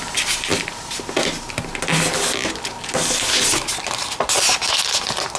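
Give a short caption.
A folded sheet of printer paper rustling and crinkling as hands crease it and turn it over, with scattered sharp crackles of the paper.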